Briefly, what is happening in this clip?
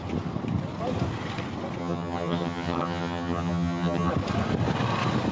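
Wind buffeting the microphone, with people's voices and motorcycles going by underneath.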